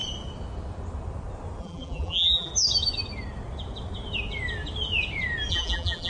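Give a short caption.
Wild songbirds singing and chirping.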